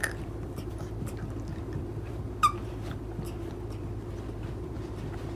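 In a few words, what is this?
monkey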